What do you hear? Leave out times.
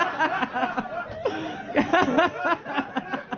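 Stand-up audience laughing at a punchline.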